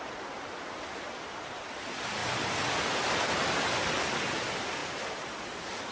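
Skateboard wheels rolling on court asphalt, a rising and falling rumbling hiss as the board approaches and passes close by.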